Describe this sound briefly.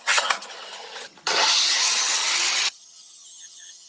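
Steel plates and parts handled on a steel workbench: repeated clanks and knocks as pieces are set down, with metal sliding and scraping against metal.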